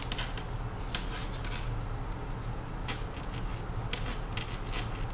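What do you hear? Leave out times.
Metal knitting needles clicking lightly against each other as a row of wool is purled stitch by stitch, with the yarn rustling.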